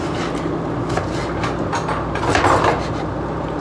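Kitchen knife cutting food on a cutting board: a few light, separate knocks, with a short, louder scrape about two and a half seconds in.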